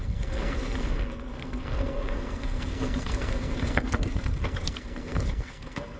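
NS Bikes Synonym mountain bike descending a dirt and rock singletrack at speed: wind rumbling on the microphone, tyres rolling over the trail, and the bike rattling with sharp knocks over bumps and rocks.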